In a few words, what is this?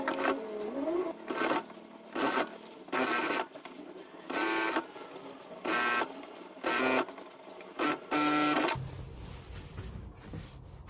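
sewing machine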